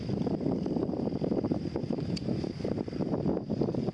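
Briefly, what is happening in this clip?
Steady wind buffeting the microphone.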